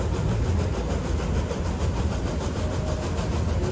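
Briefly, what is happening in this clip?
Steady rumble and clatter of a narrow-gauge steam train on the move, heard from an open carriage window.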